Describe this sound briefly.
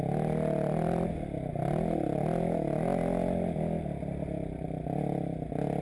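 Motocross bike engine heard from on board, revving up and falling back again and again as the rider accelerates, shifts and eases off around the dirt track.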